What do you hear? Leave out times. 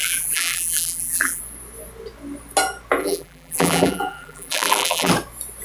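Household objects being handled and set down close to the microphone: a series of sharp knocks and clinks with some rustling.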